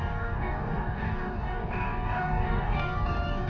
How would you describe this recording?
Brugge Belfort Carillon - Bohemian Rhapsody - 2nd October 2019 11:37. Field recording of the Brugge Belfort Carillon performing a rendition of Bohemian Rhapsody. Gear: Sony PCM-M10 built-in mics